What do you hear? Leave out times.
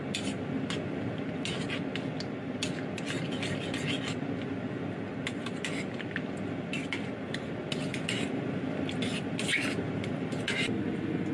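A metal spoon and ladle scraping and clinking against the side of a stainless steel pot as miso paste is stirred into soup.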